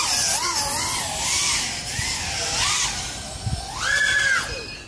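Small FPV racing quadcopter's brushless motors and three-inch props whining, the pitch wavering up and down constantly with throttle. About four seconds in the whine climbs higher and louder, then drops away and fades near the end.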